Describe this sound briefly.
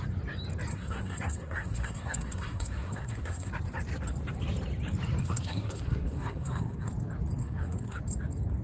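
Dogs making short, high whines and yips while they play.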